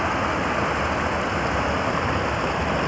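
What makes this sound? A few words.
creek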